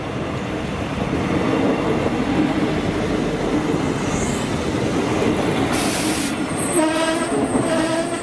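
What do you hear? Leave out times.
PESA Link diesel railcar passing close by at speed: engine and wheels on the rails growing to a loud rush.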